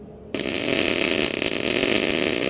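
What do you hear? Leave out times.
MIG welding arc crackling steadily as tooth shanks are welded onto a steel excavator bucket.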